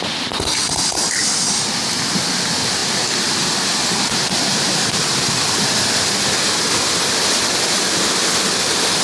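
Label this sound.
river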